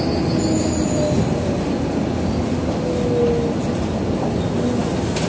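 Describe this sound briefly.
Tobu 70000 series electric train braking into a station, heard from the driver's cab: the traction motors' whine falls steadily in pitch over the rumble of the wheels, with thin high squeals from the wheels or brakes.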